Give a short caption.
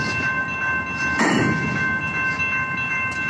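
Freight train cars rolling past at close range.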